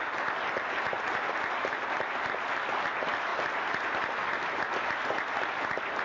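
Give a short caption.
A large crowd applauding steadily: many people clapping at once in a dense, even patter.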